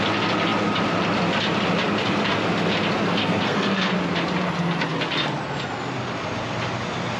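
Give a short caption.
John Deere 9770 STS combine harvesting corn, passing close by: a steady mechanical drone with a busy rattle while it is nearest. Its engine pitch drops past the three-quarter mark as it goes by, and it is a little quieter as it pulls away.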